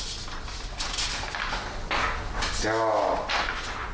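Sheets of paper rustling and crinkling in several short bursts as they are handled and leafed through.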